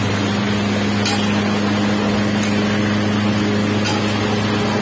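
A steady low electric hum, with a few light clicks of a metal ladle against an aluminium pan as a pot on a gas stove is stirred.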